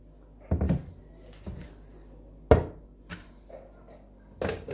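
A few knocks and clunks of a plastic blender jar being handled and set back onto its base on a stone countertop. The sharpest, loudest knock comes a little past halfway, with two more clunks near the end.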